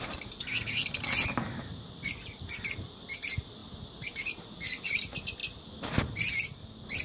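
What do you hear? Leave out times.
A flock of lutino peach-faced lovebirds chirping: shrill, short calls in quick, overlapping runs.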